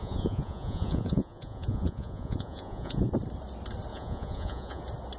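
Scattered light clicks and ticks of hands handling small metal and plastic parts in a car's engine bay, over a steady low rumble.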